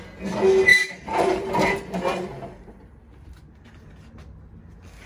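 Metal kebab skewers clattering and scraping against a steel grill rack as they are moved, in a busy run of knocks that stops about two and a half seconds in.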